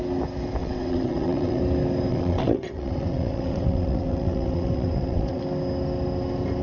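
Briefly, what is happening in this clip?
A motor or engine runs with a steady drone. A few sharp knocks of metal tools on steel sound over it.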